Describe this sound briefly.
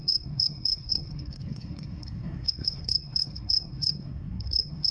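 Male two-spotted field cricket (jangkrik kalung) stridulating.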